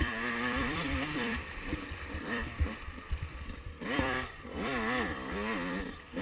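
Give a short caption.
2005 Yamaha YZ125's 125 cc single-cylinder two-stroke engine being ridden hard on a tight trail. The pitch rises and falls constantly as the throttle is blipped on and off between turns, with frequent low thumps over the rough ground.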